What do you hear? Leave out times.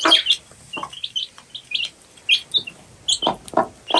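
Mother hen clucking in quick runs of short clucks while she pecks at the feed with her chicks, the hen's food call to the brood. Over it the chicks keep up a constant high peeping.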